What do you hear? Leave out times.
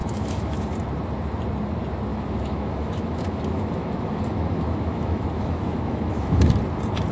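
Steady low road and engine rumble heard from inside a moving car's cabin.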